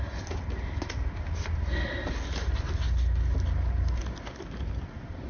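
Pages of a book being handled and leafed through: soft rustles and scattered small clicks, over a low rumble.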